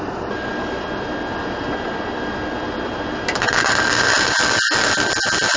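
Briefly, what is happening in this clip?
MIG welder welding the links of a steel chain.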